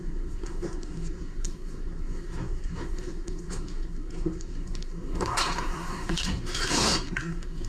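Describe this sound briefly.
Scattered small clicks and scrapes of a utility knife blade shaving the plastic limiter caps off the high and low mixture screws of a Husqvarna 353 chainsaw's carburetor.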